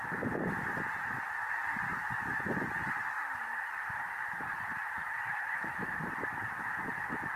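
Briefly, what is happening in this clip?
A huge flock of snow geese calling, a dense unbroken chorus of honking, with irregular low rumbles underneath.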